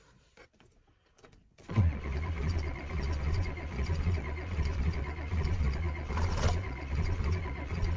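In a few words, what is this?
diesel engine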